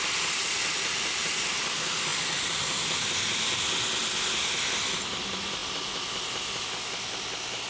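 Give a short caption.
A 2x72 belt grinder running a 100-grit ceramic belt, with a steel knife blade held against the belt over a soft-backed platen.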